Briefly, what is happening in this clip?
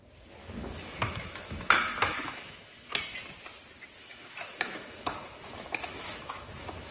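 Hands handling a white Devialet Phantom speaker: scattered light taps, clicks and rustles as it is turned over and its back panel is fingered.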